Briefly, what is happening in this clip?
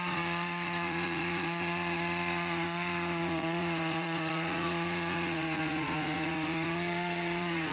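Chainsaw running continuously as it cuts into a hollow tree stump, its pitch sagging briefly a couple of times as the chain bites into the wood.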